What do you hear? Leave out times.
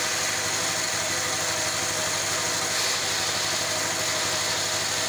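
Small single-cylinder engine of a portable winch running steadily, driving the winch drum through a V-belt and gearbox.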